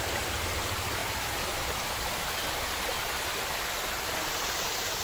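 Steady rushing hiss, even and unbroken.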